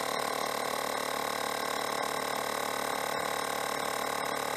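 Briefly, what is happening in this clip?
Ferrex cordless mini air compressor switched on and running steadily, pumping up a trailer tyre from about 55 towards 60 psi.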